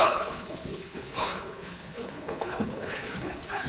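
A loud bark-like vocal cry from a performer right at the start, followed by a few much quieter short vocal sounds.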